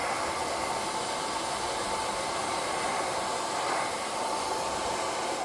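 VS Sassoon Venezia 2400 hair dryer blowing steadily, heating the double-sided tape on a plastic engine cover, then winding down near the end as it is switched off.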